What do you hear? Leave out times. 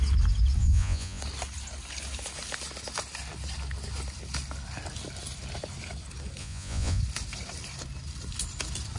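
Goats browsing close by: irregular snaps and crunches as grass and weed stems are torn off and chewed, with rustling of the tall grass, over a steady low rumble.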